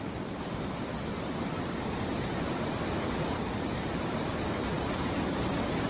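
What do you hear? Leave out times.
A steady, even rushing noise that grows slowly louder.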